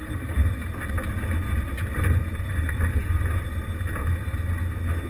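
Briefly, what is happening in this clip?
1988 Jeep Wrangler YJ's engine running low and steady at crawling speed over loose rock, with occasional knocks as it works over the rocks.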